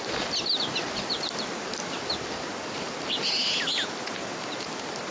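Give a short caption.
Small songbirds chirping in quick runs of short, high notes.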